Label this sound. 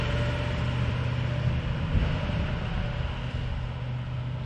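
emergency vehicle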